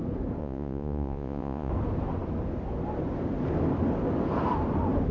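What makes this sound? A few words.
sound effect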